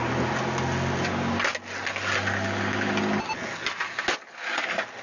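Skateboard wheels rolling with a steady hum and a sharp clack about one and a half seconds in; the rolling stops a little past halfway, followed by a few sharp board knocks.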